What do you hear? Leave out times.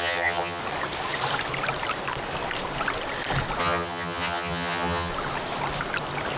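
Small splashes and trickling of river water around someone wading in, with a few short sharp ticks.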